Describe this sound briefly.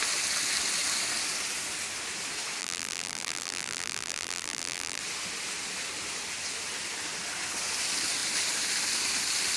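Mine-tailings wastewater running down a small open channel.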